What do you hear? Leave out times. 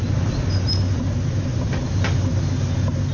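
Motorbike ride through city traffic: a steady engine hum with road and wind noise and the sound of surrounding motorbikes.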